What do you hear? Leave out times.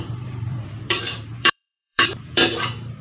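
Metal spatula scraping and clinking against a stainless steel wok while scooping out the last of the sauce.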